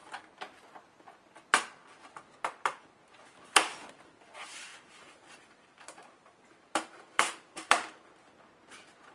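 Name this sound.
electric screwdriver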